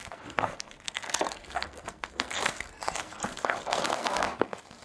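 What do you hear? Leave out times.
Packaging of a diamond painting kit crinkling and rustling as it is handled and unpacked.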